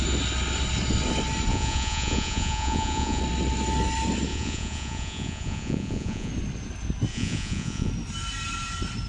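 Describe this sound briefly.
LHB coaches of an express train rolling past with a steady rumble of wheels on the rails.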